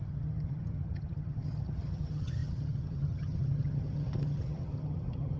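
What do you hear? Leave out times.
Car cabin noise while driving: a steady low rumble of engine and tyres.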